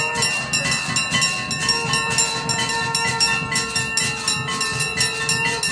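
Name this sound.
bell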